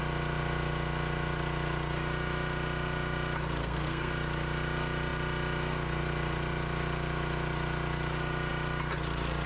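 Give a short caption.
Small gas engine of a 27-ton Crimson hydraulic log splitter running steadily under the operator's hand.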